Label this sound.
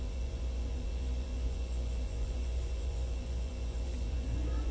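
background hum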